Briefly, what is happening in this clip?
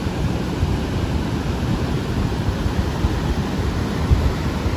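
Ocean surf breaking and washing up on a sandy beach.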